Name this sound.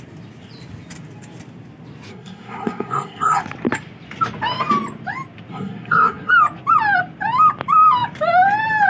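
puppy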